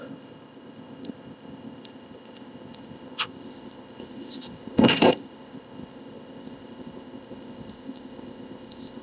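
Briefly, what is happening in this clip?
Hand-crafting sounds of scissors snipping ribbon, a hot glue gun being worked and fabric being handled and pressed. They come as about ten brief clicks and rustles spaced irregularly over a faint, steady low rumble.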